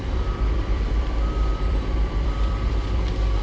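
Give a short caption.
Heavy diesel engines of an asphalt paver and roller running steadily.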